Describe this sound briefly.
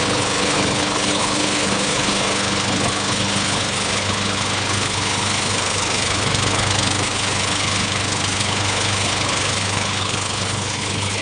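The single-cylinder 6.5 HP Briggs & Stratton OHV engine of a John Deere JS63C walk-behind mower, running steadily at a constant speed.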